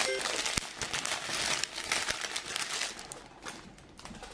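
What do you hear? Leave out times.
Metallic foil blind bag crinkling as it is held up, squeezed and turned in the hands.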